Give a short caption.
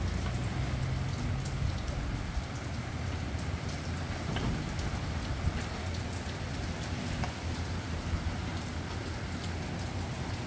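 Steady rain falling, with scattered drops ticking close by, and gusty wind rumbling on the microphone.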